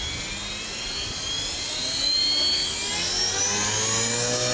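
Align T-Rex 450 Pro electric RC helicopter spooling up: a high motor and gear whine rises steadily in pitch. About three and a half seconds in, the lower tone of the rotor blades comes in, climbs and levels off as head speed settles.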